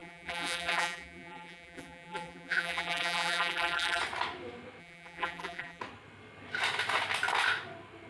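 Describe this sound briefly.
Wet slate pencil pieces crushed between the fingers, crunching and grinding in about six bursts.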